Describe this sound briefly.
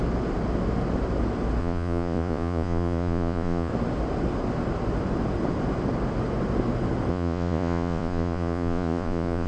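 Steady road and tyre noise with engine hum, heard inside a car's cabin cruising at about 45 mph.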